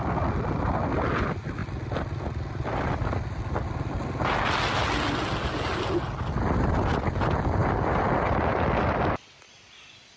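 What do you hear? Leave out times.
Wind and road noise from a moving vehicle: a loud, dense rushing with no clear engine note.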